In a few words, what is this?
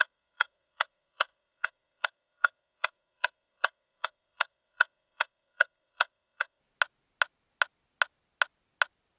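metronome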